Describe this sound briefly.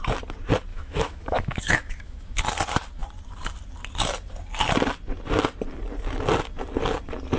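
Ice bars coated in matcha powder being bitten and chewed, a dense run of loud crunching and crackling.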